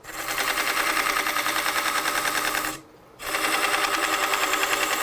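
Negative-rake carbide scraper cutting the inside of spinning basswood on a wood lathe: a loud, fast, rhythmic chattering rattle as the tool nibbles away the wood to free the inner core. It comes in two stretches, with a short break a little past halfway when the tool lifts off.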